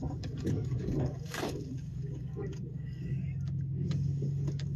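Chevrolet Silverado pickup's engine running steadily at low speed while towing a car off a trailer. A few sharp clicks and knocks come over it, the loudest about one and a half seconds in.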